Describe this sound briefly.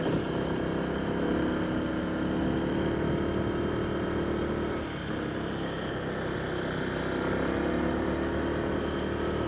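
Honda PCX160 scooter's single-cylinder engine running under way, its pitch rising and falling as the throttle is eased off and opened again a few times.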